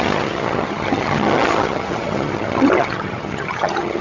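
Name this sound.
sea waves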